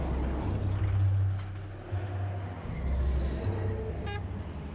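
A container truck passing close by at speed on a highway: a heavy low engine drone under rushing tyre and wind noise, loudest about a second in, then traffic noise going on. A very short high beep sounds just after four seconds in.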